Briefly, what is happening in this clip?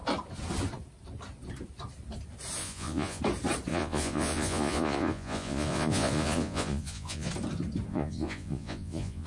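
Boris Brown hen in a straw-lined nest box.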